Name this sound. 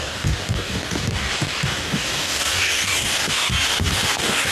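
rain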